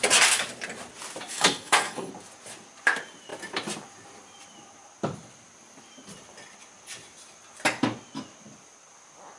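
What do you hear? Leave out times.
Metal cot frame strung with seatbelt webbing being handled and folded down onto its legs, with irregular clanks, knocks and rattles.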